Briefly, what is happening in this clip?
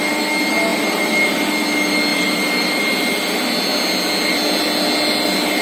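Steel pipe induction annealing line running.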